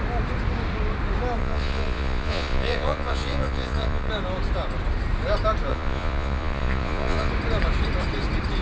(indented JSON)
{
  "title": "the Bund, Shanghai - the Bund",
  "date": "2013-11-30 12:31:00",
  "description": "Walk along the street from the coffee shop inside, Sitting on the street, Traffic Sound, Walking through the streets of many tourists, Bells, Ship's whistle, Binaural recording, Zoom H6+ Soundman OKM II",
  "latitude": "31.24",
  "longitude": "121.49",
  "altitude": "13",
  "timezone": "Asia/Shanghai"
}